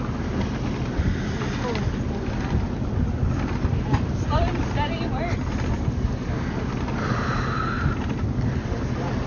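Wind buffeting the microphone on the deck of a sailing schooner, a steady low rumble, with faint voices in the background.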